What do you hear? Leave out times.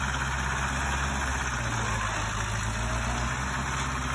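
Mitsubishi D3250D compact tractor's diesel engine running steadily as the tractor drives.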